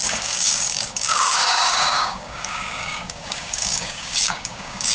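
Open-water fishing reel being cranked against a hooked lake trout, its gears whirring and clicking in uneven bursts, loudest between about one and two seconds in.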